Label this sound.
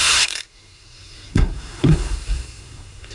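power tool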